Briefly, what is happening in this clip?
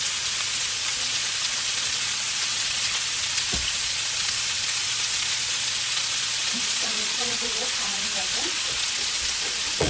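Bottle-gourd skin strips, green peas and broccoli frying in a pan.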